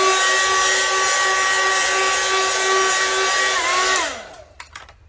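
Mini hot air gun blowing steadily, a rush of air with a fan whine, popping bubbles in freshly poured epoxy resin. About three and a half seconds in it is switched off and the whine falls in pitch as it winds down, followed by a few light knocks.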